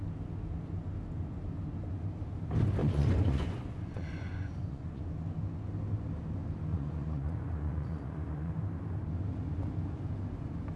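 Steady low drone of a car's engine and road noise heard from inside the cabin. About two and a half seconds in, a louder rushing swell lasts about a second, followed by a brief high-pitched tone.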